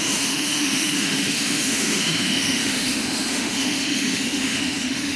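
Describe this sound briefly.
Storch STOL aircraft's propeller engine running at taxi power.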